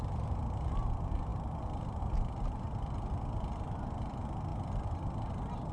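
Steady low rumble of wind buffeting a bike-mounted camera's microphone, mixed with bicycle tyres rolling on a concrete path.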